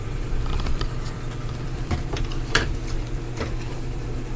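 Scattered light clicks and knocks as a CRT TV's circuit board and parts are handled and refitted into the chassis, over a steady low hum.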